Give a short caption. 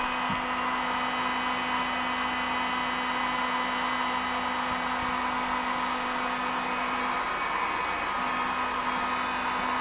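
Cooling fan of an ISDT T8 1000 W smart charger running at full speed, a steady whine over a hiss, while the charger delivers its full 30 A charge and has heated to 66 degrees.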